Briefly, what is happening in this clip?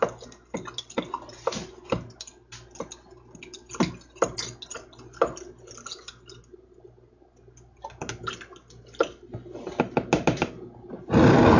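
Kitchen handling sounds from glass canning jars and utensils being worked: scattered light clicks and knocks.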